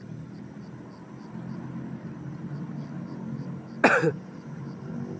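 A single short cough from a person about four seconds in, the loudest sound, over a steady low rumble.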